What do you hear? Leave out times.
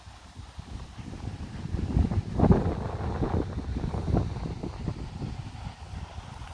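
Wind buffeting the phone's microphone in irregular gusts.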